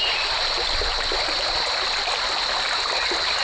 中路坑溪, Puli Township - Walking along the stream
Walking along the stream, The sound of water streams, Bird calls, Crowing sounds, Cicadas cry